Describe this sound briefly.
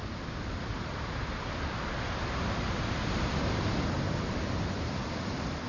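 A steady rushing noise that sounds like surf.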